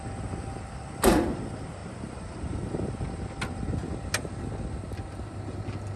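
Steady low drone from the idling Ford F-550 bucket truck and its gasoline-powered generator, with one loud sharp bang about a second in and two faint clicks a few seconds later.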